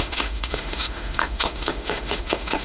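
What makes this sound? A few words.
ink blending tool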